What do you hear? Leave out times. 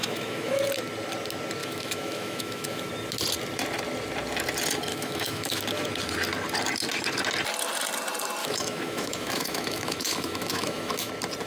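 Irregular hard plastic clicks, snaps and clatter of a 3D-printed foldable Peterbilt 379 toy truck as its parts are handled and folded together, over a faint steady hum.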